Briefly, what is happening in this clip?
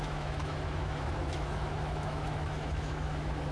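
A car driving: a heavy, steady low rumble of engine and road noise with shifting engine tones.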